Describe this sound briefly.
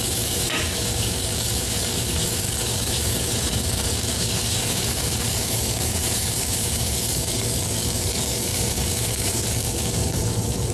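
Steak searing in a smoking-hot cast iron skillet: a steady, loud sizzle of fat and juices on high heat, the final sear of a reverse-seared steak.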